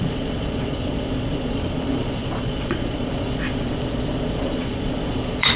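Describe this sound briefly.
Beer poured quietly from a glass bottle into a tall glass, the last of the bottle with its yeast sediment.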